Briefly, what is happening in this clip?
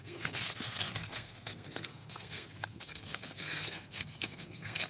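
Paper strips rustling and crinkling close up as they are folded, slotted together and pulled tight by hand into a paper pinwheel, in a run of irregular small crackles.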